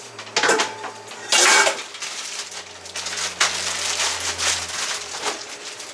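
Chopped bacon sizzling and crackling in a hot sauté pan, with a few sharp clatters of cookware, the loudest just under one and a half seconds in.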